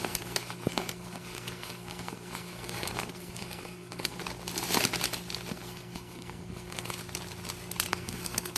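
Plastic zip-top bag crinkling and rustling faintly as a gloved hand works down through the peat moss inside it, under a low steady hum.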